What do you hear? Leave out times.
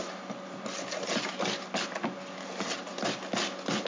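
Wire balloon whisk beating thick sponge cake batter in a plastic bowl.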